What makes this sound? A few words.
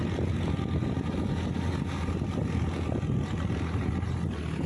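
tractor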